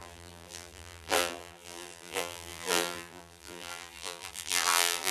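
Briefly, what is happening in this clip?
Plastic wrapping around seedlings' soil crinkling and rustling in several short bursts as the potted seedlings are handled and set down, with a few light knocks.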